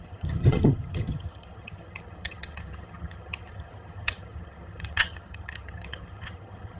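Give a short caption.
Handling sounds from a Shimano TLD15 reel being worked with an adjustable wrench on its handle nut.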